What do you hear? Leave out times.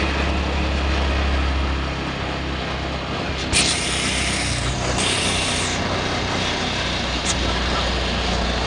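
Engine and road noise of a moving vehicle heard from inside the cabin.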